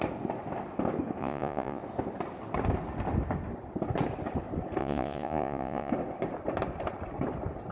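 Many fireworks going off across a town at once: a dense, unbroken crackle of bangs and pops, with a few sharper bangs standing out, one just past halfway and a louder one near the end.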